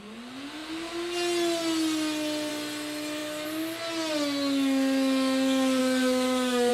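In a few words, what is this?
router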